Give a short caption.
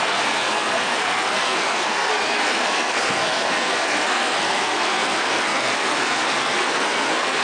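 River whitewater rapids rushing over and around boulders: a steady, unbroken water noise.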